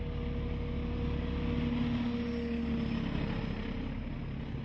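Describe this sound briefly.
Class 14 D9526 diesel-hydraulic locomotive, with its Paxman Ventura V6 diesel engine, working hard under load up a gradient.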